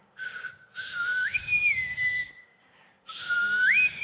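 A woman whistling a call twice through pursed lips, with breathy air noise. Each call starts on a low note, jumps up, then steps down to a held middle note. It imitates a finger whistle used to call children home.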